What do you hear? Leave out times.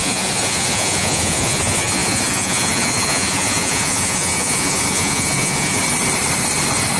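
Light turbine helicopter running on the ground with its main rotor turning: steady rotor noise with a thin, steady high whine over it.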